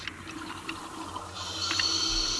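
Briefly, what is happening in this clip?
Scuba diver breathing through a regulator underwater: three hissing inhalations with bubbling exhalations between them.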